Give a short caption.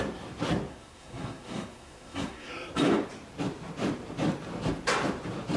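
A cloth towel wiping down the edge of a Corvette's rear wheel opening, in quick, irregular rubbing strokes with a couple of short pauses.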